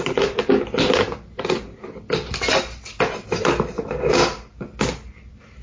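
Hard plastic lunch box being handled: a quick run of clicks and knocks as the cutlery is slotted into the lid and the lid is pressed and latched, with one sharper snap about three-quarters of the way through.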